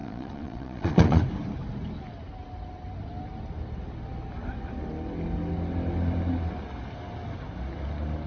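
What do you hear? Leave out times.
Marine engine of a small pushboat moving a barge, running steadily with a low hum and a held whine.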